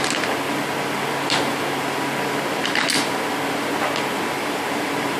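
Small plastic LEGO Technic pieces clicking and clacking as they are pulled out of the puzzle frame and set down on a wooden table: a few scattered sharp clicks, the loudest about three seconds in, over a steady background hiss.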